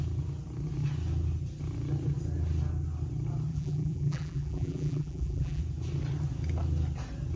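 Domestic cat purring loudly while being scratched on the head, a steady low rumble that swells and eases in waves about once a second.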